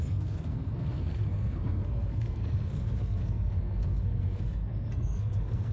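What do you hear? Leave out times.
EMD SD40-2 diesel locomotive under way, its 16-cylinder two-stroke diesel and running gear making a loud, steady low rumble.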